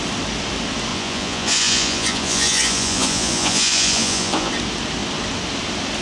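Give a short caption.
Clear plastic hose being coiled by hand around brackets on a metal hopper box.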